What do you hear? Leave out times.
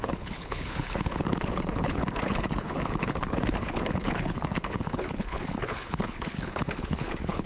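Mountain bike riding over a rough, rocky trail.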